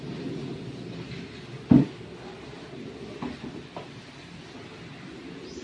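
One sharp, loud knock about one and a half seconds in, then two faint taps, over low rustling as someone moves about a room.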